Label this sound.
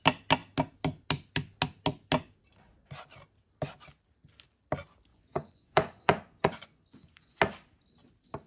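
cleaver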